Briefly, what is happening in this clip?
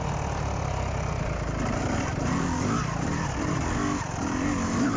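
Yamaha YZ250 two-stroke motocross engine being ridden hard. Its pitch climbs and drops back over and over as the throttle opens and closes.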